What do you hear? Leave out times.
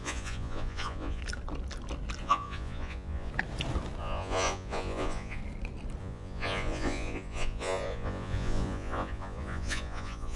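Large raw marinated prawn being pulled apart and peeled by hand: irregular crackling of the shell and wet tearing, mixed with close-miked biting and chewing.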